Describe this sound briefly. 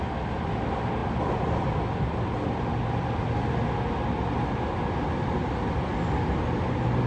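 205 series electric train heard from inside the car, running at speed in a tunnel with a steady rumble and a faint hum.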